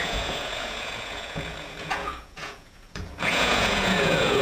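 Electric drill boring screw holes into a melamine-faced board: it runs for about two seconds, winds down and stops, then starts again about three and a half seconds in on the next hole.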